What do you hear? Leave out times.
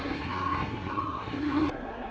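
Backup alarm of construction equipment at a roadside work site, beeping repeatedly at one steady pitch over wind and road noise.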